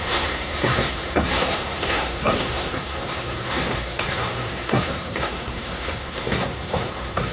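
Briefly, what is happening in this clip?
Clam adobo sizzling in a stainless steel pan as its sauce cooks down, while a wooden spoon stirs it with irregular scrapes and knocks against the pan.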